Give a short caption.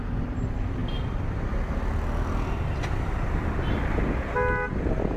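KTM 390 Duke's single-cylinder engine running with road and wind noise while riding in city traffic.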